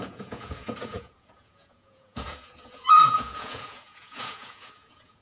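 Wrapping paper rustling and crackling as it is torn off a gift box, with a sudden short high-pitched squeal about two and a half seconds in, the loudest sound, then more rustling.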